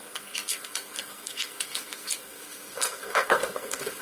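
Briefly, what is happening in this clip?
Small metal parts of a Euro-cylinder lock clicking and tapping together as it is assembled by hand.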